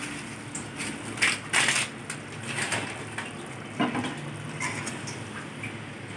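Dried fenugreek leaves (kasuri methi) crackling as they are crushed between the fingers and sprinkled into a simmering curry, with louder crunches about one and a half seconds in. A low steady simmer lies underneath.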